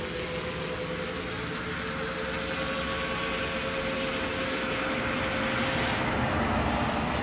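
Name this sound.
quadcopter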